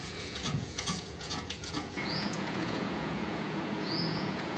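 Screwdriver turning a toilet's back-to-wall fixing screw down through its metal bracket on the ceramic: light clicks and scrapes for about two seconds. Then a steady hiss with a few short high chirps.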